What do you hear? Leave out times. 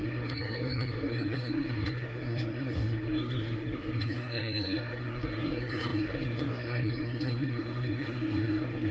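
Cat 615 paddle-wheel scraper working, its diesel engine running steadily under load while the chain-and-flight paddle elevator turns.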